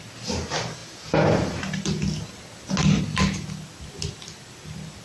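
A tripod's plastic phone-holder clamp knocks and clicks as a phone is fitted into it by hand. There are a few separate sharp clicks, the loudest just over a second in and about three seconds in.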